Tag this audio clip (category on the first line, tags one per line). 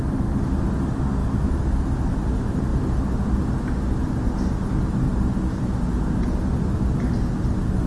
Soundscapes > Nature
sound-installation
raspberry-pi
modified-soundscape
nature
data-to-sound
weather-data
natural-soundscape
artistic-intervention
phenological-recording
alice-holt-forest
field-recording
soundscape
Dendrophone